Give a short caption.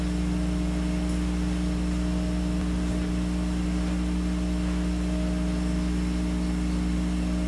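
Steady electrical mains hum from the sound system, with a fainter higher tone that comes and goes.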